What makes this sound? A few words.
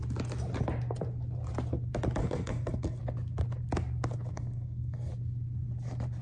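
plastic packaging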